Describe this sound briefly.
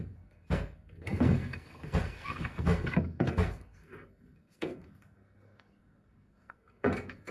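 Irregular plastic clicks, knocks and scrapes from handling a Whirlpool condenser tumble dryer's parts: the lint filter being taken out, the lower condenser hatch unlatched, and the condenser unit slid out of its compartment.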